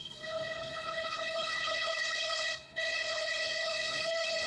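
Steam locomotive whistle sounding two long blasts: the first starts just after the beginning and breaks off a little before three seconds in, and the second follows at once and is still sounding at the end.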